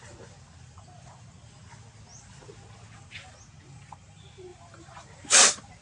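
Macaques' faint high squeaks scattered through the quiet, and one short, loud, noisy burst about five seconds in.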